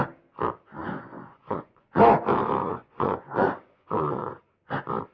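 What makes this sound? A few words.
gorilla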